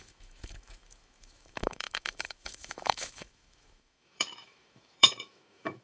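A short run of crisp crunching and crackling, then three sharp clinks of a metal knife and fork against a plate, the middle one loudest and ringing briefly.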